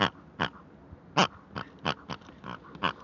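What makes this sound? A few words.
animal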